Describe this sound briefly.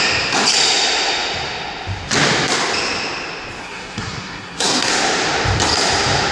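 Squash rally.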